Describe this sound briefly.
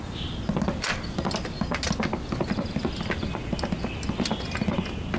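Scattered light knocks and taps at an uneven pace.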